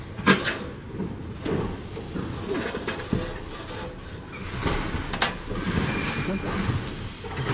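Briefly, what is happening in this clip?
Metal chain and rigging hardware clinking and knocking as chains are hooked onto a big ceiling fan's motor unit.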